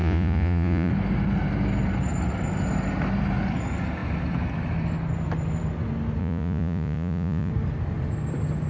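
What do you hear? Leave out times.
Diesel engine of a Leach rear-loader garbage truck running.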